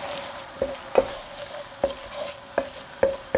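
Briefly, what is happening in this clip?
Wooden spatula scraping and knocking against a stainless steel sauté pan as red wine simmers and sizzles in it, deglazing the pan with spring onion, garlic and ginger.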